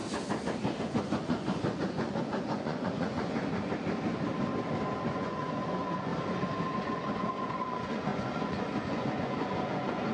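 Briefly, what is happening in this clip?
GWR Manor class 4-6-0 steam locomotive No. 7827 'Lydham Manor' working past with a passenger train, its exhaust beats running fast over hissing steam.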